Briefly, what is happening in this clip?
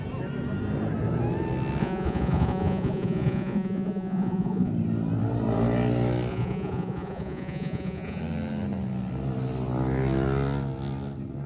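Racing motorcycles lapping a tight circuit, their engines revving up and falling away through the gears as they pass.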